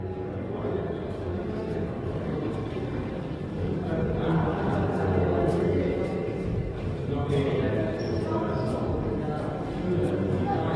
Soundscapes > Indoors
Recording 2 of the interior of Lichfield cathedral using Roland binaural CS10_EMs and a Zoom H6 Studio.